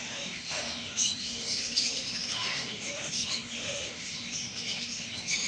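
Many small caged birds chirping and twittering at once, a dense, continuous chorus of short high calls.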